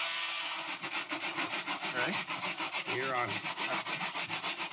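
Plastic scraper rubbing back and forth over pink extruded foam, clearing loose chips from a freshly routed pit in quick strokes, about four or five a second. A router's whine dies away in the first second.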